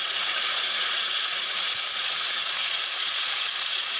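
Chopped tomatoes and onions sizzling in hot oil in a pan, a steady crackling hiss, just after the tomatoes go in.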